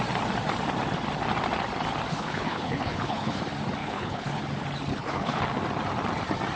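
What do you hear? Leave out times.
Steady rush of water pouring through an open sluice gate, with the low drone of a heavily loaded cargo barge's engine pushing against the strong current.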